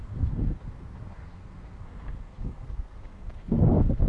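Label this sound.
wind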